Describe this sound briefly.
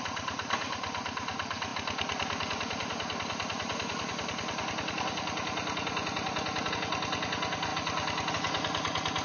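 Yanmar Bromo Pro walk-behind hand tractor's single-cylinder diesel engine running steadily with a rapid, even beat while plowing. It grows gradually louder as the tractor comes closer.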